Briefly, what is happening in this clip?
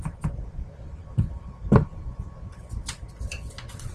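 Hands handling paper and wood-mounted rubber stamps on a craft table: rubbing and sliding, with a few light taps and knocks.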